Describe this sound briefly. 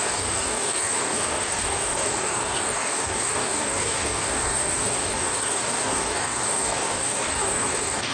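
Steady rush of flowing water.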